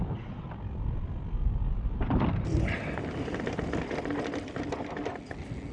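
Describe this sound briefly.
Electric mountain bike rolling down a dirt singletrack: tyre noise on the dirt and the bike rattling over bumps.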